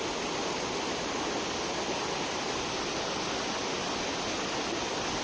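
Steady rush of fast-flowing stream water pouring through a concrete channel and over small cascades.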